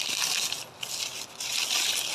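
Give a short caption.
Plastic packaging crinkling and rustling as hands unwrap a parcel, in irregular crackles.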